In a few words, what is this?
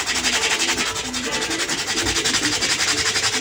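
sandpaper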